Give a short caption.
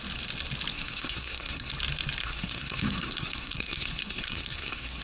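Underwater ambience heard through an action camera's waterproof housing: a steady hiss of water with many scattered sharp clicks and a few low thumps.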